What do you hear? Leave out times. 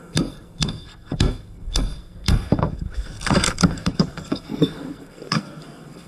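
Hammer blows and a pry bar striking and levering at the cabinet of a big-screen projection TV to break it apart. The knocks and cracks come in quick runs.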